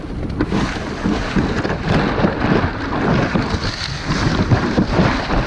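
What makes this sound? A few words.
palm fronds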